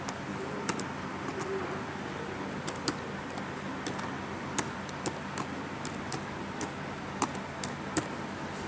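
Computer keyboard being typed on: a string of irregular single keystrokes, some fifteen sharp clicks unevenly spaced, which stop shortly before the end. Under them runs a steady low hiss.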